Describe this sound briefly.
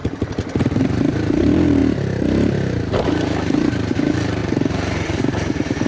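Honda Big Red 250 three-wheeler's air-cooled single-cylinder four-stroke engine running as it is ridden, the revs rising and falling with the throttle.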